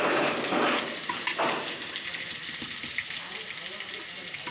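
Crushed garlic dropped into hot oil with nigella and cumin seeds in a kadhai: a loud burst of sizzling that drops after about a second and a half to a quieter sizzle with scattered pops.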